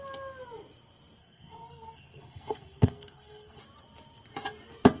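An animal's long, steady call that falls away under a second in, followed by a few sharp clicks, the loudest about three seconds and five seconds in.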